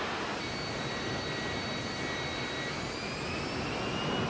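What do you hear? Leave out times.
F-35B's jet engine running at high thrust with the lift fan engaged.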